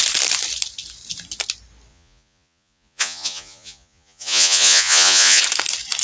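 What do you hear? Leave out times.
Clear plastic bags of diamond painting drills crinkling as they are handled, in bursts with a few short pauses.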